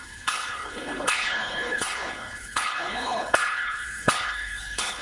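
A steel shovel blade is banged down on a concrete floor seven times at an even beat, about one blow every three-quarters of a second. Each blow is a sharp clang that rings on briefly.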